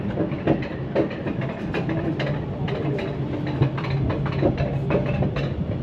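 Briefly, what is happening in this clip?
Alpine coaster sled running on its metal rail track while being hauled up the lift section: a steady low mechanical hum with a rapid, irregular clatter of clicks from the wheels and track.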